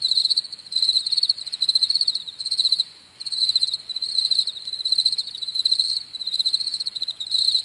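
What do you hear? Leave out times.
Several field crickets (Gryllus campestris) chirping together, their songs overlapping into a continuous high, pulsing trill.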